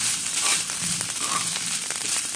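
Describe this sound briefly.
Grated coconut with cashews and raisins frying in a pan, stirred with a metal spoon that scrapes and clicks against the pan over a steady sizzle.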